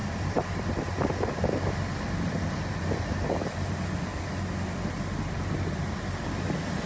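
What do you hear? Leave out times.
A lifeboat's engines running steadily under way in heavy seas, with wind buffeting the microphone and occasional slaps of waves and spray.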